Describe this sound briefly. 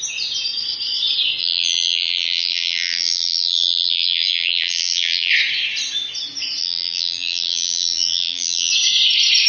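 A dense chorus of small songbirds chirping and twittering, with many quick, high, downward-sweeping notes.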